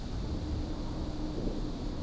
Zhongli Dist., Taoyuan City - Under the highway
Under the highway, Cicada cry, Traffic sound
Taoyuan City, Taiwan, 28 July 2017